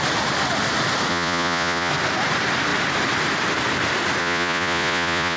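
Water of a small rocky cascade rushing and splashing over the rocks: a steady, unbroken rushing noise.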